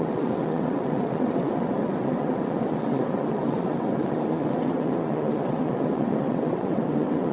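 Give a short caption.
Airbus A320 cabin noise during the climb: the steady roar of the twin turbofan engines and rushing airflow, heard from inside the cabin, with a few faint ticks.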